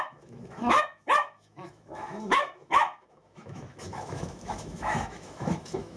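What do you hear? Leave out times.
Two dogs, a Rhodesian ridgeback and a young medium poodle, at play.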